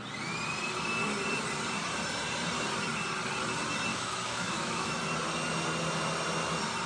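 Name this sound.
vacuum cleaner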